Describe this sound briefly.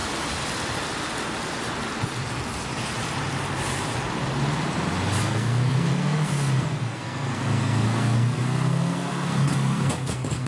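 Enviro400H MMC hybrid double-decker bus pulling away from a stop.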